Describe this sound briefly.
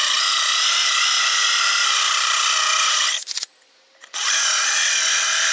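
Power drill spinning a 2-inch hole saw through a wooden board, running steadily with a held whine.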